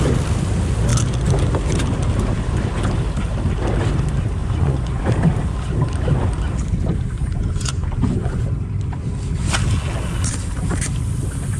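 Steady wind rumble on the microphone and water sloshing against the hull of a small fishing boat on open sea, with a few scattered sharp clicks and knocks from handling.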